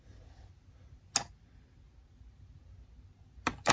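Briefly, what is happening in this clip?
Sharp clicks of small hard makeup items being handled.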